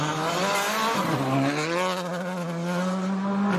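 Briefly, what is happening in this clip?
Škoda Fabia R5 rally car's turbocharged four-cylinder engine running hard as the car passes at speed and drives away.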